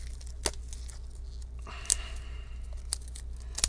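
Metal tweezers and gloved hands handling a laptop screen's plastic bezel: two sharp clicks, one under a second in and one near the end, with a short rustle around the middle. A steady low hum runs underneath.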